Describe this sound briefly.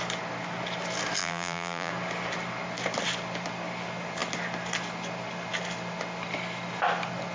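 Metal tweezers clicking and scraping against a small plastic cup as they pick up clumps of potting soil with seedlings. Scattered light clicks.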